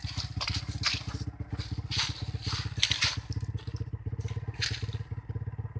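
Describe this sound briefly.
Crunching and crackling of footsteps on dry leaves and stony ground, over a steady low rumble.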